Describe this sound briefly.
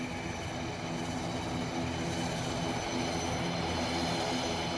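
Twin-turboprop airliner's engines and propellers running steadily, growing louder as it approaches.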